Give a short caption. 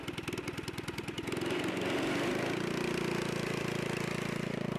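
Harbor Freight Predator 212cc Ghost single-cylinder OHV kart racing engine running just after its first-ever start.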